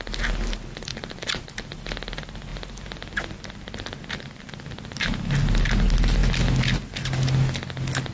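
Newborn sphynx kitten suckling on a bottle nipple: faint scattered wet clicks and smacks. A low rumble swells for a second or two past the middle.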